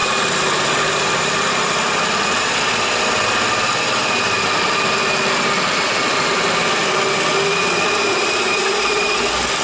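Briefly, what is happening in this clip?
Hole saw on a tube notcher spinning and cutting into a 6061 aluminium tube: a loud, steady cutting noise with a constant whine.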